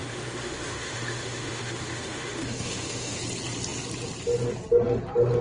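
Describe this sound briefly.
Water pouring steadily from the inlet into the tub of a 1992 Brastemp Baby top-loading washing machine as it fills for a towel wash.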